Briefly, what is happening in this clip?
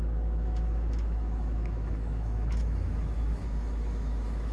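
Tata Hitachi 120 hydraulic excavator's diesel engine running under load, heard from inside the cab: a steady low drone with thin whining tones that come and go as the boom digs and swings. A scattering of short knocks and rattles sounds over it.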